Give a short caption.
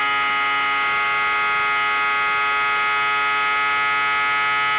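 RC Seamaster flying boat's electric motor and propeller in flight, giving a loud, steady whine.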